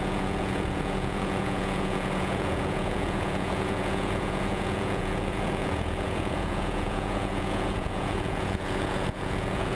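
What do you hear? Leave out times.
Helicopter engine and rotor running steadily.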